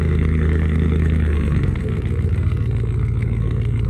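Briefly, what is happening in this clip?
Pickup truck engine running at idle.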